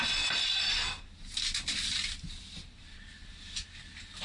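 A metal cake pan clanks against a countertop with a short metallic ring that dies away within about a second, followed by softer handling and rustling noises.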